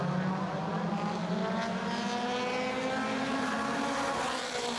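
A pack of stock cars racing on a paved oval, several engines running hard together, their pitch climbing gradually and easing off near the end as the cars pass.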